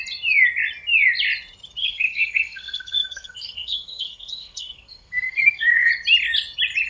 Coswig (Anhalt), Deutschland - Kliekener Aue - Vogelstimmen
Die Kliekener Aue ist ein Naturschutzgebiet in der Elbaue nahe Wittenberg - Seen, Feuchtgebiete, Wiesen, Erlenbruchwald. Man hört den Gesang einer Nachtigal und immer wieder den gleichmäßigen Ruf eines Zilpzalps.
Sachsen-Anhalt, Deutschland, 29 April 2022, 17:20